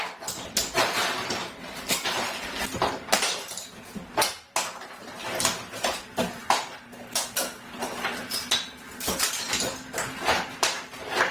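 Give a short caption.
Plaster and the wooden boards behind it being torn off an interior wall: irregular cracking, knocking and crunching, with broken pieces clattering to the floor.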